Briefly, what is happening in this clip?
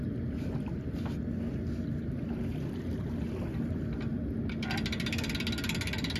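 Hand-cranked boat trailer winch ratcheting as the boat is pulled onto the trailer.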